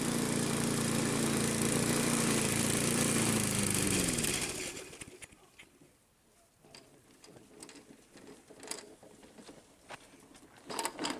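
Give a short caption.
Walk-behind rotary lawn mower engine running steadily.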